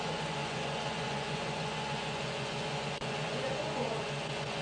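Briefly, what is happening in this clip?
Home-movie film projector running: a steady whirring hum with a fast, even flutter from the film transport.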